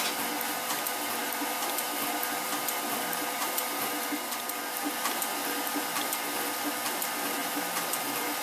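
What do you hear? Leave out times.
Cobra Class 4 leather sewing machine running steadily, stitching thick veg-tan leather with heavy thread.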